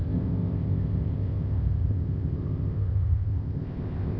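Side-by-side UTV's engine running steadily under throttle as it drives over a rutted off-road track, heard from inside the open cab.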